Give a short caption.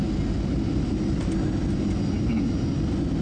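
Steady low rumble and engine whine of a Boeing 737 airliner heard from inside the cabin as it rolls and taxis on the ground after landing.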